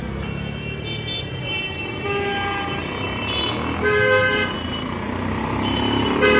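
Vehicle horns tooting several times over the steady rumble of road traffic. The loudest toots come about halfway through and again near the end.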